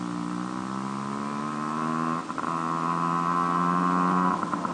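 Small motorcycle engine running as the bike approaches, its pitch climbing slightly and growing louder, with a brief dip about halfway through. Near the end its separate rapid firing pulses become distinct as it comes closer.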